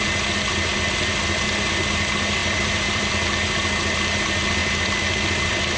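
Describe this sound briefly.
KitchenAid Pro Line stand mixer running steadily on medium speed with an even motor whine, its whisk beating sugar, oil and eggs in the steel bowl.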